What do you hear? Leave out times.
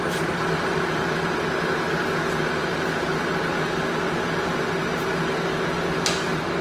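Bridgeport Series 1 milling machine's spindle motor switched on: it starts suddenly and runs at a steady speed, a hum with a higher whine above it. A few light clicks sound over it.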